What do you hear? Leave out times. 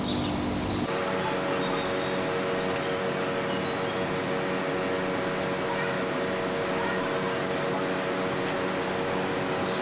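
Birds chirping throughout.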